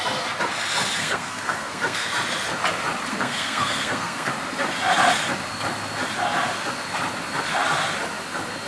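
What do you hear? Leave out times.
White Pass & Yukon Route steam locomotive No. 73, a 2-8-2, working a passenger train at low speed.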